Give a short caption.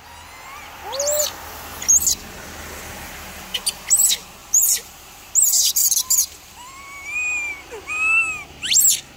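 Young long-tailed macaques calling: many short, shrill squeaks.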